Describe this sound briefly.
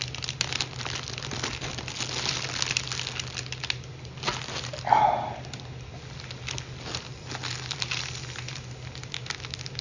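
Thin plastic bag crinkling and rustling around a paper-wrapped fish as the air is drawn out of it and the bag is handled.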